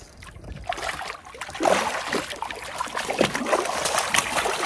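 Hooked coho salmon thrashing and splashing in shallow water against shore ice. The splashing picks up about two seconds in and keeps going in quick, irregular bursts.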